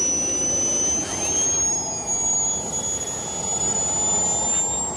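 Small turbojet engines running, a steady rush with a high whine that climbs slowly in pitch as a turbine spools.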